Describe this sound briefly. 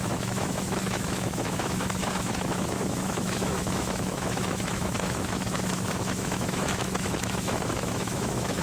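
Tow boat's engine running steadily at speed, a low even drone that holds constant, mixed with wind buffeting the microphone and the rush of the boat's wake.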